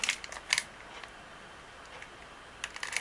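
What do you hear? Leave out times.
Blue protective plastic film being picked at and peeled off a nail stamping plate by fingers: faint, scattered crinkles and small clicks with short pauses between.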